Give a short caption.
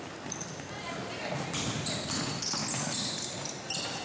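Basketball bouncing and sneakers squeaking on a hardwood gym floor during a full-court game: many short, high squeaks scattered throughout, with a few dull ball thumps and voices echoing in the hall.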